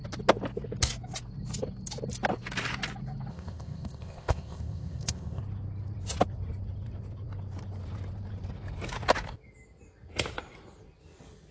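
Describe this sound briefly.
Sharp clicks and knocks of hands and tools handling an electrical junction box and its wiring, over the steady drone of a small engine running in the background.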